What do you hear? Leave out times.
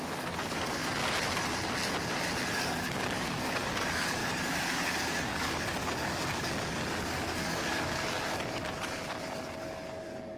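Bell 206 helicopter's turbine engine and rotor running on the ground.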